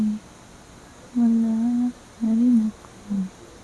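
A woman humming a simple tune with her lips closed, close to the microphone, in short phrases: one ends just after the start, two longer ones follow with a small pitch bend in the second, and a brief last note comes near the end.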